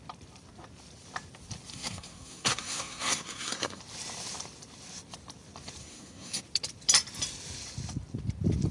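A socket wrench on an extension clicking and rattling as the bolts of a Mercedes 722.6 automatic transmission's valve body are undone, in short metallic bursts about two and a half seconds in and again about six and a half seconds in. A dull low rumble follows near the end.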